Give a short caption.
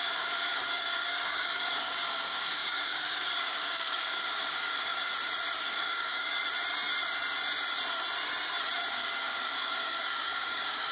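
Ryobi One+ 18-volt 10-inch cordless chainsaw (P546) sawing through a dead cherry trunk about 4 inches thick.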